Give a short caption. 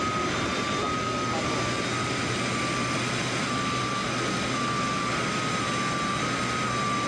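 Steady jet turbine roar from an Airbus A380 during pushback.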